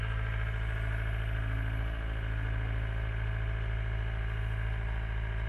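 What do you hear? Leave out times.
Diesel engine of a Wacker Neuson 75Z3 compact excavator running steadily as it digs soil and loads it into a trailer.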